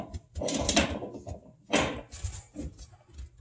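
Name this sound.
wrench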